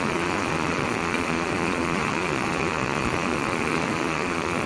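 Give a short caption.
River rapids rushing over rocks: a steady, even rush of whitewater.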